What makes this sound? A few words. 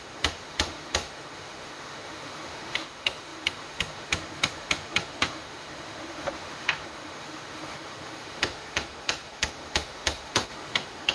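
hammer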